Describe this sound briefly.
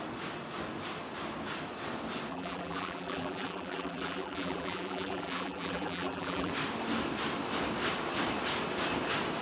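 Van de Wiele VTR33 carpet weaving loom running at speed.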